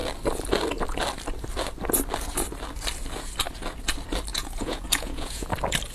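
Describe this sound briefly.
A person eating into a close clip-on microphone: crunchy bites into a fried dumpling and wet chewing.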